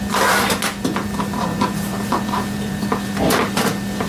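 Hands kneading modelling paste, then a non-stick rolling pin set down and rolled over a plastic cutting mat, with two short scraping rustles, about half a second in and again about three and a half seconds in, and a few light clicks between them over a steady low hum.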